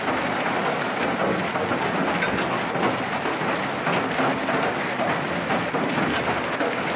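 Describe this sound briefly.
Heavy hailstorm without rain: hailstones pelting the ground in a steady, dense clatter of countless small hits.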